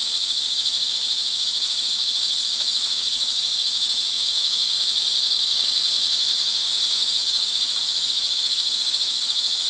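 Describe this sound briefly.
A dense chorus of crickets trilling steadily and without pause.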